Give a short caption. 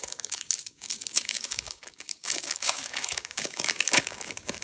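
Foil wrapper of a Pokémon booster pack crinkling and tearing as it is opened by hand.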